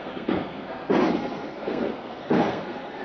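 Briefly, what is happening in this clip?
Firecrackers going off outdoors: three sharp bangs, the last two loudest, each trailing off in an echo.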